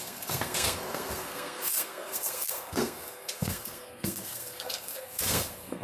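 Irregular knocks and thumps of a hand-held phone being carried and handled indoors, with one loud thump about five seconds in.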